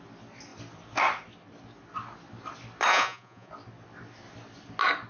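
A dog barks a few times, about two seconds apart. Just before the end there is one sharp click, as the whistle weight is set on the pressure cooker's vent.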